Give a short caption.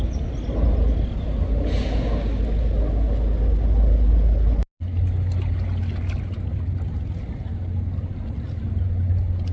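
Low, steady engine rumble of motor traffic.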